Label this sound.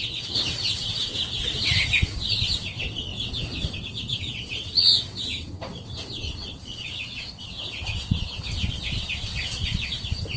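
chick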